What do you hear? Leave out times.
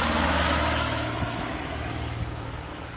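Piper Aztec's two six-cylinder piston engines and propellers at takeoff power, a steady droning hum just after passing overhead, fading steadily as the plane climbs away.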